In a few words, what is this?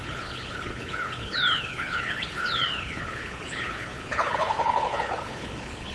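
wild turkey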